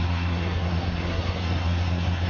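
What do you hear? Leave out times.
A pair of EMD GP39-2 diesel locomotives, turbocharged V12s, running under power with a deep steady drone as the train passes.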